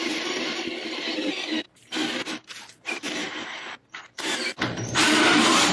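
Cordless drill turning a converted brace auger bit into a thick wooden shelf blank. The drill runs steadily at first, then in short stop-start pulls of the trigger, with a louder, rougher burst near the end as the bit is backed out of the hole.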